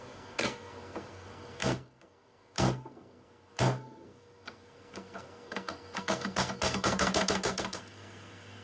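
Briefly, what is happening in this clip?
Plastic clicks of a Miele S381 vacuum cleaner's buttons and controls being pressed and worked: a few separate clicks, some with a dull knock.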